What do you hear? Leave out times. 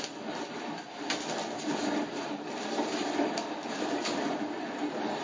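Hand-crank sandbox deformation rig being cranked.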